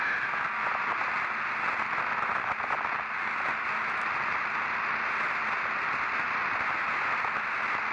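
Steady hiss of radio static on the space shuttle's air-to-ground voice channel, with no voice getting through: the sign of a weak, breaking-up downlink signal.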